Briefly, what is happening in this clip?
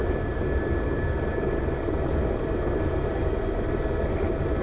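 Helicopter engine and rotor running steadily, heard from aboard.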